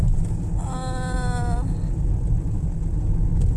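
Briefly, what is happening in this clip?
Low, steady road and engine rumble inside a moving car's cabin.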